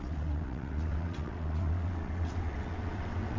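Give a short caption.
Steady low engine hum, slowly growing louder, with a few light clicks.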